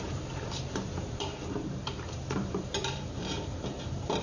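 A metal spoon stirring sliced onions frying in oil in a pot, clicking and scraping against the pot at irregular intervals over a steady sizzle, with a low hum underneath. The onions are still pale, well short of browning.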